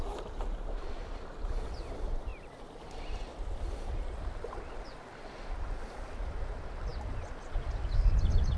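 Outdoor river ambience: the river running, with wind rumbling on the microphone that gusts stronger near the end. Short, high bird chirps come and go over it.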